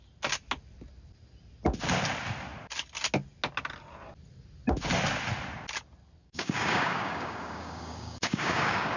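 Several shots from a lever-action .30-30 Winchester rifle, about two to three seconds apart, each with a long echoing tail. Between the shots come quick sharp metallic clicks of the lever being worked to chamber the next round.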